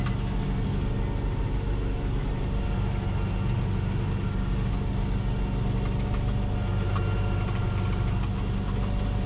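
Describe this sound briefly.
Fendt Farmer 410 Vario tractor's four-cylinder diesel engine running steadily at an even speed.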